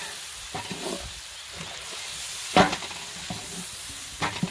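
Sliced onions sizzling in hot oil in a large metal pot, stirred with a wooden spoon that scrapes and knocks against the pot. The loudest knock comes about three seconds in.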